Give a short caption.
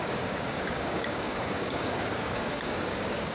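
Steady hiss of steam from a large-scale live-steam model locomotive, with a few light clicks.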